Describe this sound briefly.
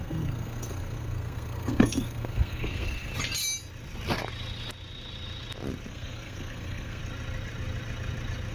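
A ring spanner clinks and scrapes on the metal of the timing-belt tensioner nut as it is undone.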